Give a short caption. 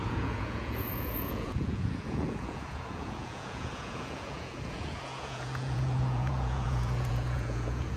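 Road traffic: cars passing with engine hum and tyre noise.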